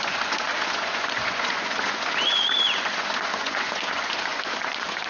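Audience applauding, a steady patter of many hand claps. About halfway through, one short high-pitched call rises out of it.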